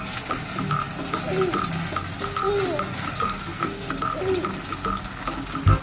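A thin stream of water jetting from a squeezed plastic bag and splashing steadily into a shallow metal tray of water.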